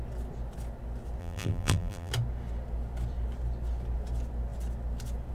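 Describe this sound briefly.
Baseball trading cards being handled and flipped through, with scattered light clicks and snaps, over a steady low hum.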